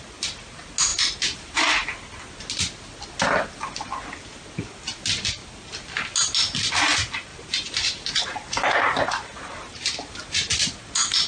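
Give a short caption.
Scattered light clicks, taps and clinks at irregular spacing, from a puppy moving about on a tiled floor and nosing treats in a small bowl.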